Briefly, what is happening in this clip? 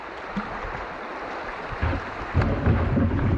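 Fast, high, muddy creek water rushing around a kayak, with irregular splashes.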